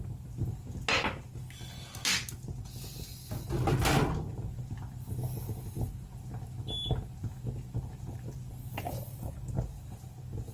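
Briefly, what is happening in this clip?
Scattered small clicks and knocks of objects being handled, with a few louder sharp knocks, over a steady low hum.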